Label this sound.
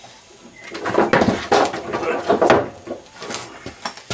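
handling noise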